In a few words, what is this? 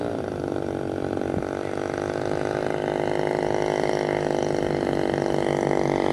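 model airplane engine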